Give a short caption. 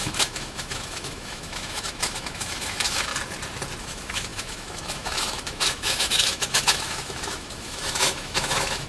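Gift wrapping paper being crinkled and torn open by hand: faint, irregular rustles and small tearing crackles.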